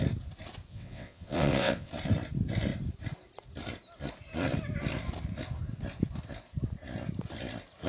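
A Kathiyawadi horse prancing under a rider, with irregular loud animal sounds coming in bursts every half second to a second and a louder pitched call near the end.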